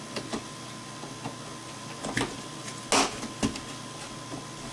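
Plastic pleat spacers being worked into the pleats of an Aprilaire accordion-pleated filter media: a few small clicks and rustles, then one loud, sharp snap about three seconds in and a lighter click just after.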